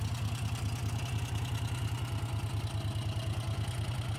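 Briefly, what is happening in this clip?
A 1983 Moto Guzzi 850 Le Mans III's 844cc air-cooled 90-degree V-twin idles steadily at about 1,000 rpm with an even, pulsing exhaust beat.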